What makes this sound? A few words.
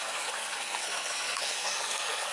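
stream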